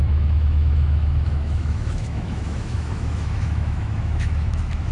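Steady low drone of a vehicle on the move, engine and road rumble heard from inside the cabin, with a couple of faint clicks near the end.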